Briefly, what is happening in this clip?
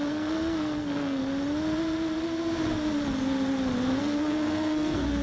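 Brushless motors and propellers of a 7-inch FPV quadcopter whining in flight, the pitch rising and falling with the throttle, over wind rush on the drone's onboard camera microphone.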